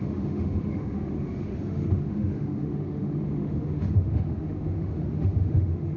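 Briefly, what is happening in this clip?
Small ride-on train running along its track: a steady low rumble.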